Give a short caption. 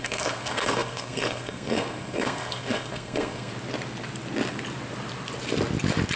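Close-up mouth sounds of biting and chewing sauce-dipped fried food: faint, irregular soft crunches and wet smacks.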